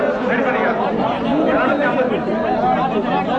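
Crowd of men talking and calling out all at once: many overlapping voices with no single speaker standing out.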